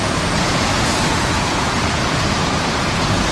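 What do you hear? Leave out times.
Street ambience: a steady wash of traffic noise.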